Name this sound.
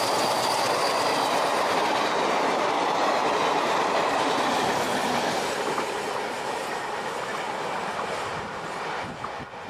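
train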